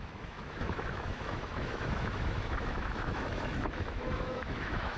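Wind buffeting the microphone over the rumble of mountain bike tyres rolling on a dirt trail, with light rattles from the bike.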